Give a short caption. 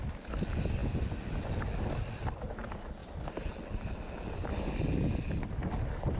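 Mountain bike ridden over a rough dirt trail, heard from a camera strapped to the rider's chest: a steady rumble of tyres on the ground, frequent knocks and rattles from the bike over bumps, and wind buffeting the microphone.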